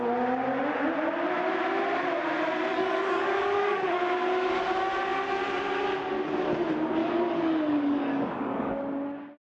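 A racing car engine running at high revs, its pitch drifting slowly up and down. It starts and cuts off abruptly.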